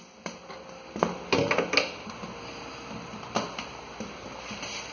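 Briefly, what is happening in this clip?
Wood fire crackling in the firebox of a wood-burning cook stove: faint, irregular clicks and pops, with a few louder knocks now and then.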